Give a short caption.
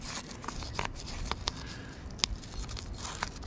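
Small brass wire brush scrubbing the solvent-wet metal turret of a Hardinge HC chucker lathe: a scratchy rasping with scattered sharp ticks.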